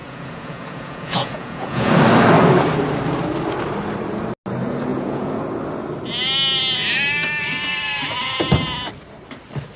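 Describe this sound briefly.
A vehicle engine idling steadily.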